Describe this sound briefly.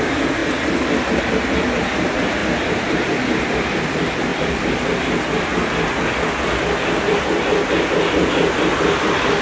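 Several Lionel model trains running on the layout at once: a steady mix of motor hum and wheels on the track.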